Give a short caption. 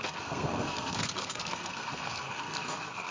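Dirt bike riding along a wet road, its engine running steadily under a broad rush of wind and road noise picked up by a phone taped to the handlebars.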